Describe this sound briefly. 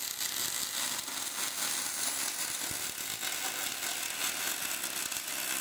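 A robot's welding arc burning on a steel square-tube truss joint: a steady, loud crackling hiss from the wire-fed torch.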